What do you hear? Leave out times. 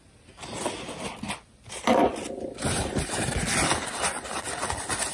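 Paper towel rubbing and crinkling over the steel blade of a Spyderco Paramilitary 2 as it is wiped clean, in uneven strokes with short pauses.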